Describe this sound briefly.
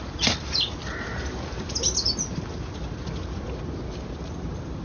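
Small birds chirping in short bursts, a handful of times, over a quiet outdoor background, with a couple of sharp clicks.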